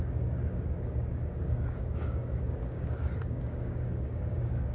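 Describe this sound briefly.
Approaching diesel locomotive.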